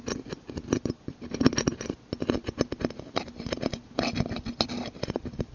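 Rapid, irregular clicking and scratching from a small object worked right against an ASMR microphone, an ASMR trigger standing in for a tiny bugging device being planted.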